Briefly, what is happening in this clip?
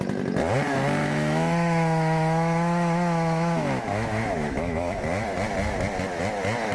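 Stihl two-stroke chainsaw being revved up and down several times, its note rising and falling.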